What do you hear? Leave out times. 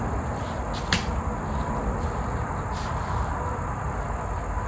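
Steady background noise.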